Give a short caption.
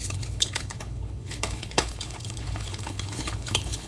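Homemade reformed gym chalk pieces (gym chalk, cornstarch, acetone and citric acid) crushed and crumbled in both hands: irregular crisp snaps and cracks over a dry crunching as the pieces break down to powder.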